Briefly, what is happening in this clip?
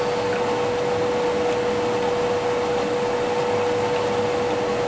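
Oxy-propane torch flame burning with a steady hiss, under a steady pure tone that does not change.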